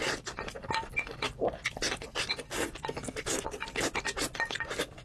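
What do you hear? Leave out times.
Close-miked eating: a spoon scraping and clinking against a bowl, with wet, crackly mouth sounds as rice is spooned from the bowl into the mouth.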